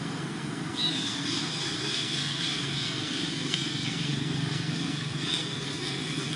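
Long-tailed macaque screaming: a high-pitched, wavering scream that starts about a second in and lasts about three seconds, then a shorter one near the end. It is the distress scream of a monkey being pinned and roughed up by another.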